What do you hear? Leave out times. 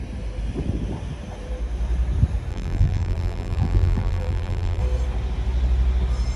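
Northern Class 195 diesel multiple unit pulling out, its engines and wheels making a steady low rumble.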